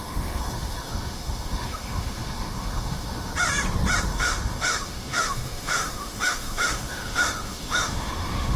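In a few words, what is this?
crow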